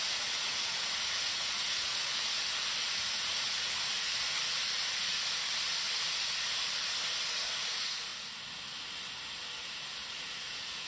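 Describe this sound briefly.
HO scale model freight train rolling along sectional track, pulled by three GE diesel models: a steady hiss of metal wheels on the rails and the locomotives' motors and gears.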